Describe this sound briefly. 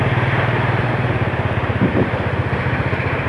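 Motorcycle engine running steadily at low speed as the bike rolls over a muddy, rough dirt road, heard from the rider's seat.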